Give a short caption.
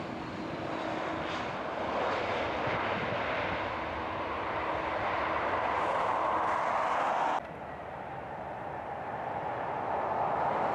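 Airbus A320-family jet airliner landing.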